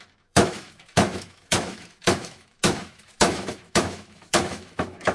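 A claw hammer repeatedly striking the metal mechanism of a 1982 Brother Cassette 3912C typewriter, about ten hard blows nearly two a second, with metal and plastic parts breaking and clinking.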